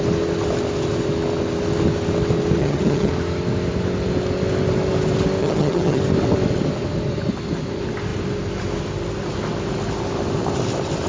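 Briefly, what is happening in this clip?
A vehicle's engine running at a steady cruising speed while driving on a paved road, with wind rushing over the microphone.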